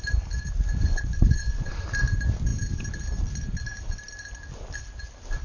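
Footsteps swishing through dry wheat stubble and prairie grass, with wind rumbling on the microphone, over a faint steady high ringing.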